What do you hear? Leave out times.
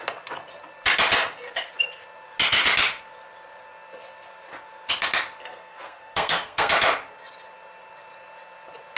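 Hammer blows on a bent pressed-steel part of an old Ertl toy tractor, in short runs of quick taps with pauses between them: the part is being beaten back into shape. The first blows ring out as on an anvil; the later ones are duller, struck over a wooden block held in a bench vise.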